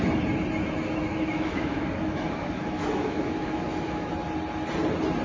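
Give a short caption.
Two-roll rubber mixing mill running empty after its main drive has been started, its motor and gear drive giving a steady drone with a constant hum.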